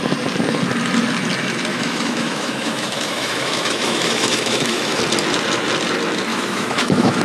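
Thomas-set model train running on DC power around the track, a steady noise of its wheels and motor, a little louder as the coaches pass close about three and a half seconds in. Two sharp clicks near the end.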